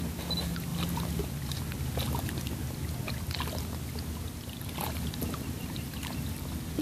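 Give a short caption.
Small ripples lapping at the water's edge, with many light, scattered clicks and small splashes, over a faint, steady low hum.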